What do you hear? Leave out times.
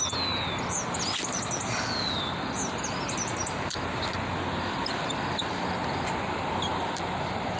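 Small birds chirping with short, high calls scattered throughout, over a steady background hiss.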